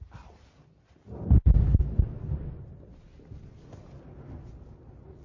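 A large explosion about a second in: a sudden deep boom that rolls away over the next second or so into a low lingering rumble.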